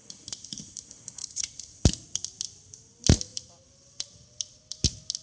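Ground fountain firework crackling: a stream of irregular sharp pops and cracks, a few louder than the rest, over a low hiss. A faint thin whistle rises slowly in pitch through the second half.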